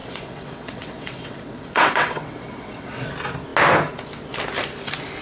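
Two sharp knocks about two seconds apart as kitchenware is set down on the counter, the second as the small measuring cup is put down after pouring.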